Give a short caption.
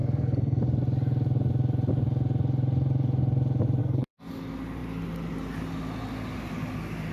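A vehicle engine running steadily while under way, heard from on board.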